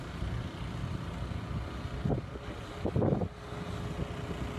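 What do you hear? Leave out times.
Boat motor running steadily with a low drone.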